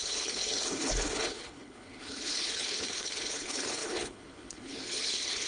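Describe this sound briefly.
A hand-held turning tool cutting a spinning yew blank on a wood lathe, the top end being worked down, over the lathe's low running hum.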